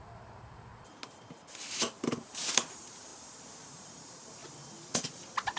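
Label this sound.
scraping noise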